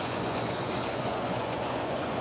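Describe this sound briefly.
HO scale model freight train running on its track: a steady rolling noise of metal wheels on the rails.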